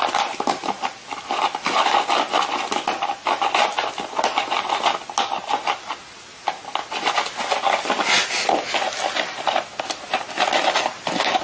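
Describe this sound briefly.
Plastic bottle crinkling and clicking as a pig works at it with its snout and mouth, twisting the cap off, with many sharp irregular clicks over a steady crackle.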